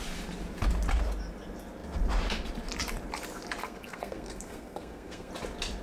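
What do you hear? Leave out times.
A dog chewing and crunching on a piece of raw pig skin, with many sharp bites and crunches.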